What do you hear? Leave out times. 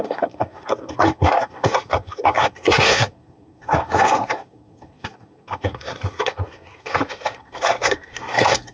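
Baseball card packs being opened and sorted by hand: plastic wrapper crinkling and tearing, and cards flicking and sliding against one another in irregular bursts.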